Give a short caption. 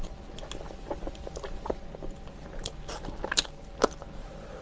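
Close-miked chewing of soft, chewy cheese-filled bread, a steady run of wet mouth clicks and smacks. The bread is microwaved and not tough.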